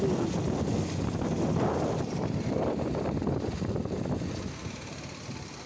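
Wind buffeting the microphone over the rumble of a vehicle moving along the road, loud and steady, easing off over the last second or so.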